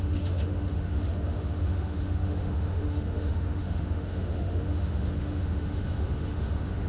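Small birds chirping, short high calls repeating about two or three times a second, over a steady low rumble.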